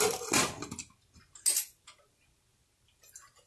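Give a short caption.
Aluminium pressure cooker lid being fitted and closed.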